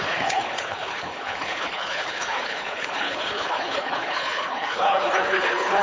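Live basketball game sound in an arena: the ball being dribbled and sneakers squeaking on the hardwood court over crowd noise, with voices getting louder about five seconds in.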